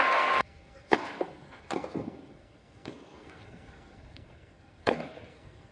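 Crowd applause that cuts off abruptly about half a second in, then a tennis rally in a quiet stadium: sharp racket strikes on the ball and bounces on the grass, five or so separate hits.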